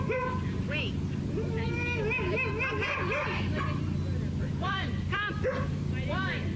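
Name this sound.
dog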